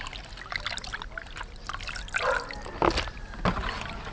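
Water splashing and trickling in a plastic tub as hands rub and rinse a mass of live bakasi eels, washing off their fishy smell. There are a few sharper splashes about three seconds in.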